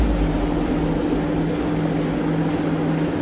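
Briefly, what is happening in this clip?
A steady low hum over even background noise.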